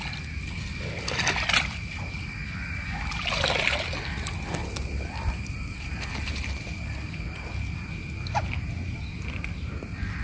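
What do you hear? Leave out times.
Outdoor ambience on a muddy bank by the water: a steady, thin high-pitched whine runs throughout.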